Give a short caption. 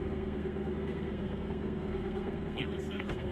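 Car engine and road noise heard from inside the cabin while driving, a steady hum whose note shifts a few times as the speed changes.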